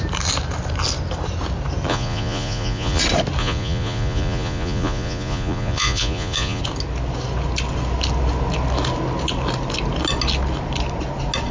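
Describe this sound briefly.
Close-up eating sounds: chewing and crunching on a spicy chicken-feet salad, with scattered sharp clicks of a utensil against a glass plate.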